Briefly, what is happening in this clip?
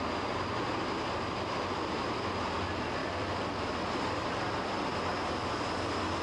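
A Talgo train hauled by a RENFE class 353 diesel locomotive running. There is a steady low engine drone under rolling noise, and a thin high whine that rises slightly in pitch.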